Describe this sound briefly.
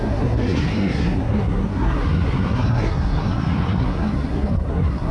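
Airflow wind buffeting the microphone of a harness-mounted camera during a low paraglider glide: a loud, steady rumble with gusty surges.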